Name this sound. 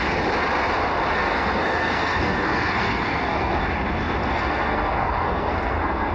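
jet engine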